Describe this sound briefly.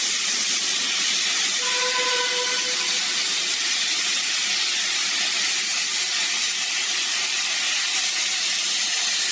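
Class B1A steam locomotive hissing steadily and loudly with escaping steam.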